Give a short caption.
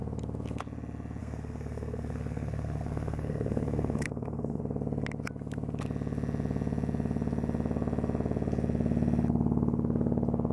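Military helicopters flying overhead.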